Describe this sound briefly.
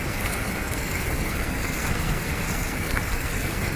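Shallow rocky stream running over small cascades: a steady, even rush of water. Faint high bird chirps come through a few times.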